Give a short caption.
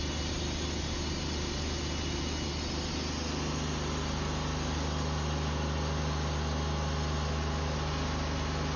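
Wood-Mizer LT50 portable band sawmill running steadily, its engine and band blade droning as the saw head travels along the log.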